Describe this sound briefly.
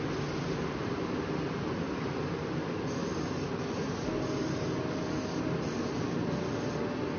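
Aerosol spray-paint can hissing in repeated bursts, switching on and off, over a steady low background noise.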